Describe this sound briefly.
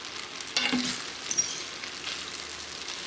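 Cooked spaghetti being tossed and stirred in a hot stainless steel pan with a metal fork and spoon: a steady sizzle, broken by frequent clicks and scrapes of the utensils against the pan.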